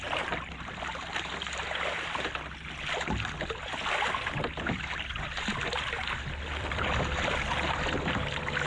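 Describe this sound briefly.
Double-bladed kayak paddle dipping and splashing into the sea, stroke after stroke, with water sloshing along the kayak's hull.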